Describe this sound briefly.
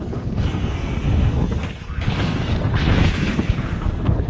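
Wind buffeting the microphone of a camera carried by a downhill skier, with the hiss of skis sliding and turning through soft snow.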